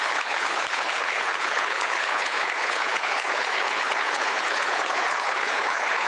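Audience applauding steadily, a dense mass of hand claps.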